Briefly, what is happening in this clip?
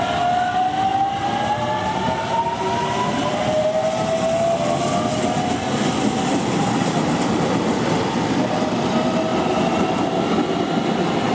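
JR Kyushu 813 series electric multiple unit running past.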